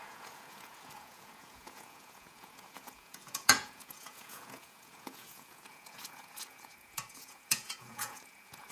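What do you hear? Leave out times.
A spatula stirring and scraping caramel sauce in a stainless steel saucepan, with sharp knocks of the spatula against the pan.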